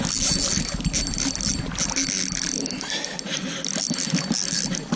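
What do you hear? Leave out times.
Spinning reel clicking fast as it is worked while playing a hooked king salmon.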